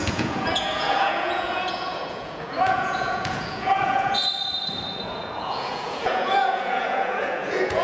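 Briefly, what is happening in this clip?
Sound of a basketball game in a gym hall: players and spectators calling and talking over one another, with the ball bouncing and thudding on the wooden court.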